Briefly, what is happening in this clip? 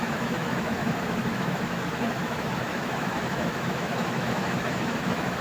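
Steady low background hum with an even hiss.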